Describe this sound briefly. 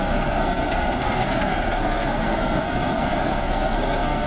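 Diesel locomotive engines running steadily at close range, a continuous rumble that holds level throughout.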